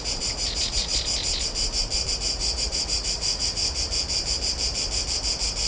Unnamed Road, Valencia, España - Paseo por la Albufera
Una tarde de paseo por la Albufera de Valencia, una joya de la Comunidad Valenciana. Paseamos alrededor del lago, en este caso por unas pasarelas en donde nos paramos para grabar a una Chicharra [Cicadidae]. Se puede escuchar también un "piú-piú" de un ave que no logro saber cual es, lo que si se escucha es una Curruca Cabecinegra [Sylvia melanocephala] en el segundo 59 mas o menos. Se escucha el sonido del mar que está muy cerca y del lago, y algún coche pasar del parking cercano.
Comunitat Valenciana, España, 14 August 2020, ~19:00